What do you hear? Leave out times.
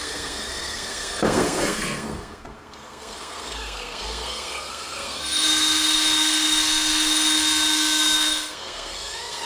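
Ryobi cordless drill drilling 1/8-inch holes into the truck's sheet-metal roof and driving self-tapping screws, in several runs. Two longer runs hold a steady whine.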